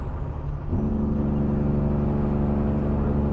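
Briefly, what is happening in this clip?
Semi truck's diesel engine heard from the cab while driving, its droning engine brake cutting in and out in several spells as the truck slows.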